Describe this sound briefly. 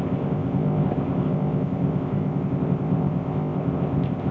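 Steady drone of an airliner cabin in flight, the engines and rushing air making an even, unbroken roar.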